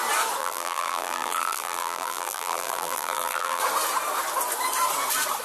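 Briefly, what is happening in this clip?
A house full of caged brown laying hens clucking, many overlapping calls at once in a steady din, with scattered short clicks among them.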